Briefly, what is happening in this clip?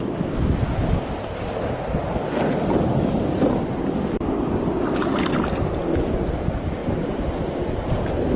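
Sea surf washing over and breaking on shore rocks, a steady rush, with wind buffeting the microphone. A few brief knocks are heard over it.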